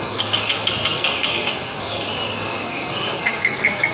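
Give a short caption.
Rainforest ambience.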